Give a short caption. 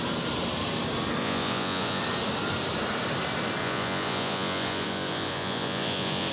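Jet aircraft engine spooling up.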